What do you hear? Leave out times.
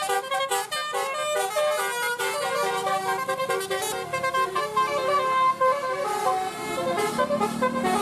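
Bus telolet horn: a multi-tone air horn playing a quick stepping tune of several notes sounding at once, running on without a break.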